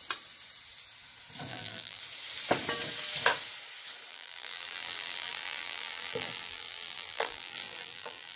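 Hot olive oil sizzling in a nonstick frying pan as carrot slices, ginger and freshly added potato chunks fry. A steady hiss runs throughout, broken by a few sharp clicks as the pieces are moved with tongs.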